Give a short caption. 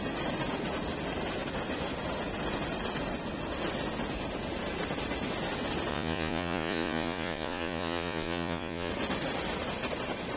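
A CN freight train's cars rolling past close by, with a steady noise of steel wheels on rail.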